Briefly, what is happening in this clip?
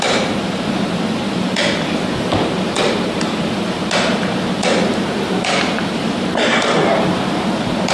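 Sharp wooden clacks of chess moves played quickly in turn, about nine in all: pieces set down hard on a wooden board.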